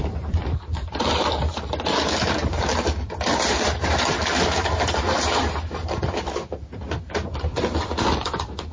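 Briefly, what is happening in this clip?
Netherland dwarf rabbit scampering on a sheet-covered floor.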